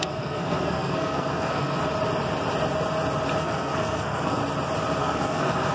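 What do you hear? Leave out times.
Fendt 930 Vario tractor's six-cylinder diesel engine idling steadily, running smoothly, with a faint steady whine over it.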